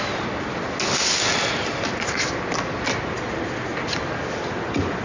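Paper and cellophane rustling with small clicks as a note card is taken out of a bouquet's wrapping and handled, then a couple of soft thumps near the end.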